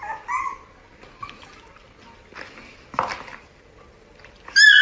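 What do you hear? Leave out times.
A puppy yipping in short, high calls: a few faint whimpers.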